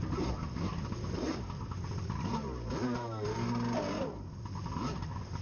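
Jet ski engine revving unevenly, its pitch rising and falling in repeated blips.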